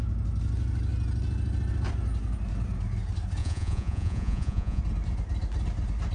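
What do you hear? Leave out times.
Touring motorcycle engine running at low revs as the bike is ridden up a ramp and into a wheel chock, a steady low rumble.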